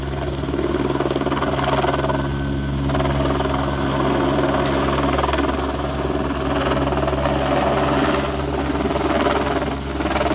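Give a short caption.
Helicopter hovering low overhead with a sling load, its rotor and turbine running steadily and loud.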